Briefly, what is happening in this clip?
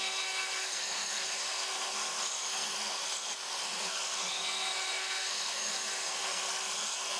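CNC router spindle running steadily while a 1/2-inch straight-fluted plunge bit cuts plywood on a radial finishing pass: a constant whine under a dense cutting noise.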